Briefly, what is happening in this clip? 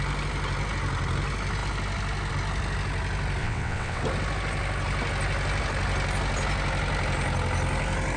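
Heavy earthmoving machine's engine running steadily.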